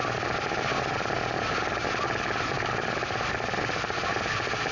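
Evinrude outboard motor running steadily at speed under the load of towing a kneeboarder, mixed with the rush of wind and the churning wake.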